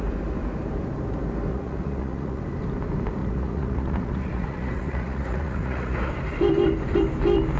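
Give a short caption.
Steady road and engine rumble of a moving car, heard from inside the cabin.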